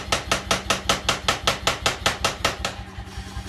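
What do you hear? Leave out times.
Power hammer forging a red-hot bar.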